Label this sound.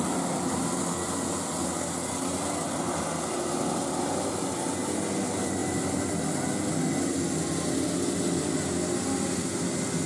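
go-kart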